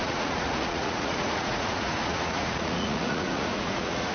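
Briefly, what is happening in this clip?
Floodwater of an overflowing creek rushing and churning over its banks, a steady loud rush.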